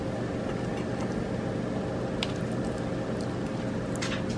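A spoon softly serving moist rice onto a paper plate, mostly quiet over a steady low hum with a faint steady tone. One faint tick comes about two and a half seconds in.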